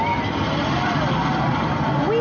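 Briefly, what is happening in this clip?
Seven Dwarfs Mine Train roller coaster cars rumbling past on their steel track, a steady heavy rumble, with riders' voices calling out over it.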